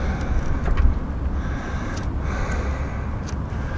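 Backing paper being peeled off a vinyl sticker: soft rustling and crackling in a few short spells, with a few faint clicks, over a steady low rumble.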